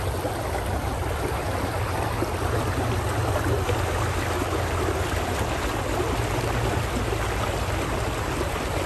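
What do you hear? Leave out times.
Shallow creek rushing and rippling over gravel and pebbles, a steady, unbroken flow.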